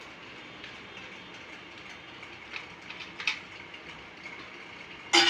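Light clinks as cut fruit pieces and small steel cups are set on a plate, over a steady background hiss, with one brief loud clatter near the end.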